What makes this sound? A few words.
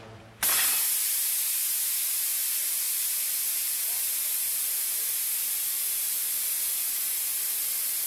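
compressed air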